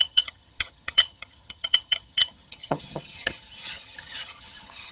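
Metal spoon stirring corn flour and water into a slurry in a small porcelain bowl. Rapid clinks of the spoon against the bowl come first, with one duller knock about three seconds in, then a softer, continuous scraping swirl.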